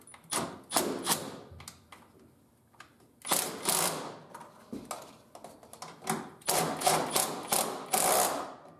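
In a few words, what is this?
impact driver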